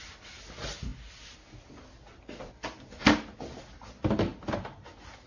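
A cloth rubbing over a kitchen sink counter, then one sharp plastic knock about three seconds in and a short clatter of smaller knocks as a plastic dish drying rack is handled and set down on the counter.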